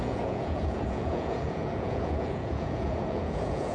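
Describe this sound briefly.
Taipei Metro C301 train heard from inside the passenger car while running at speed: a steady rumble and rush of wheels on rail.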